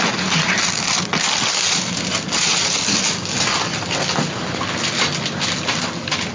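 Paper and plastic packaging crinkling and rustling as items are unpacked from a box, loudest about one and a half seconds in and quieter afterwards.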